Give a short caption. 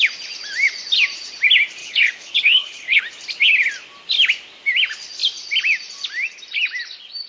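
Many birds chirping and singing at once: quick, overlapping, downward-sliding chirps.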